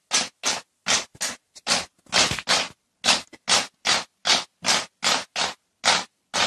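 A cat clawing at a wall surface: a steady run of short, rasping scratch strokes, about three a second.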